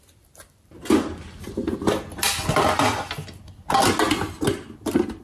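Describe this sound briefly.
Soft slime being handled and peeled out of a clear plastic container: scattered sticky clicks, pops and tearing crackles.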